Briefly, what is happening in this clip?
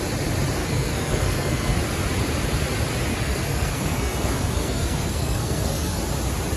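Steady rushing of the Athirappilly waterfall, a large waterfall pouring onto a rocky river, an even roar of water heaviest in the low range.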